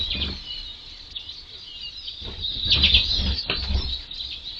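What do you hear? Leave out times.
Small finches, Eurasian siskins and common redpolls, twittering continuously at a feeder.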